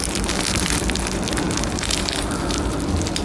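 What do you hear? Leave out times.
Melted raclette cheese crackling and sizzling in irregular bursts on a hot half wheel, over a faint steady hum.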